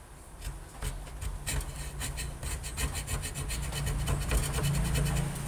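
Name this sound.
wood scoring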